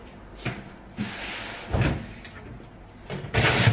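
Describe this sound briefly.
Kitchen unit doors being opened and shut.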